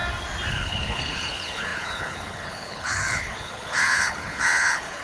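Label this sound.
train horn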